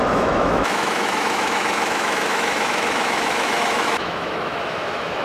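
Road noise inside a moving kei camper van's cab: a steady low rumble with hiss, cut off abruptly about half a second in. It gives way to a steady outdoor hiss without the rumble, which drops in level twice toward the end.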